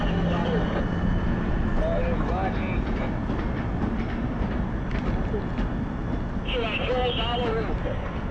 Tupého, Bratislava, Slovakia - Night activity in train yard Bratislava - hlavné
Night activity in train yard Bratislava - hlavné: railway worker with radio stanidng and waiting at rail switches; a train stops, honks the horn and pushes the carriages back, all the commands for the engine engineer can be heard through the radio of the railway worker; commands via station loudspeaker; the worker turns the rail switches; single engine comes and returns back.
Bratislava, Bratislavský kraj, Slovensko, 24 March 2016, 21:33